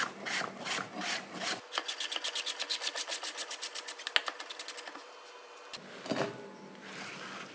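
Chef's knife chopping apple on a wooden cutting board: a few spaced cuts, then a quick, even run of about eight chops a second. About six seconds in comes a short clatter as the diced apple goes into a bowl.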